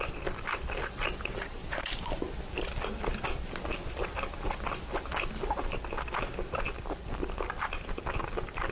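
Close-miked chewing and mouth sounds of a person eating home-style Korean side dishes, with scattered sharp clicks throughout and a louder click about two seconds in.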